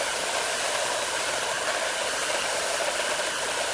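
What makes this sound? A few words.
heat gun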